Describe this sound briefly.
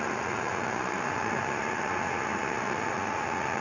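Steady machine whirring with a constant mid-pitched whine, unchanging throughout.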